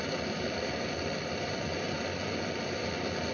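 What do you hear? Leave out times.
Butane gas torch burning steadily with a blue flame: a continuous, even noise.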